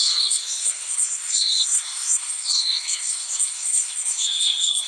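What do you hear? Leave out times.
Outdoor nature ambience.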